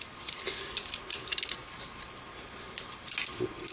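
Light, scattered metallic clicks and rattles of a vintage Singer buttonholer's metal parts as it is turned over in the hands. The mechanism is freshly cleaned and dried, not yet oiled.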